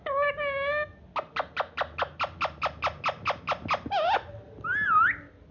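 Indian ringneck parrot calling: a short warbled call, then a fast, even run of about fifteen sharp chirps, then two swooping whistles near the end.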